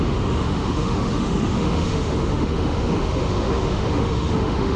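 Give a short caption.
A vehicle driving along a road: a steady, dense low rumble of mixed engine, tyre and wind noise, with no distinct engine note standing out.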